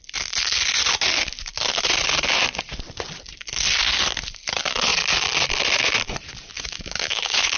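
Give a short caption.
Hook-and-loop (Velcro) circles being peeled apart close to the microphone, giving crisp, crunchy rips.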